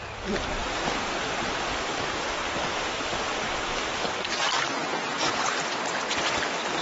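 Steady outdoor hiss with a hiker's footsteps crunching and scuffing on a wet gravel track, clustered in the second half.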